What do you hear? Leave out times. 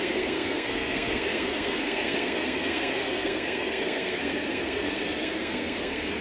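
Freight train of open coal wagons rolling past, a steady noise of wheels on rail that stays even throughout.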